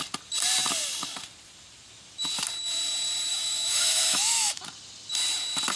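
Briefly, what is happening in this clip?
Cordless drill driving screws into a wooden log perch.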